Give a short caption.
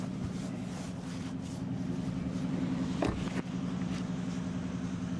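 2003 Mercedes-Benz E320's 3.2-litre V6 idling steadily.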